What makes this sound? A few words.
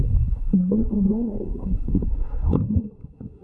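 underwater water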